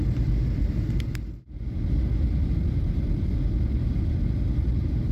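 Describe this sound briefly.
Jet airliner cabin noise heard from a window seat: a steady deep rumble of the engines and rushing air.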